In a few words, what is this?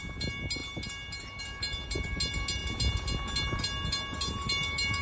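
crossing bell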